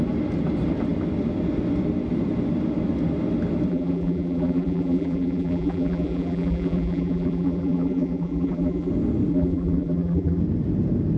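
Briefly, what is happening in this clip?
Cabin noise of a Boeing 737-800 on the runway: the steady low rumble of its CFM56 jet engines.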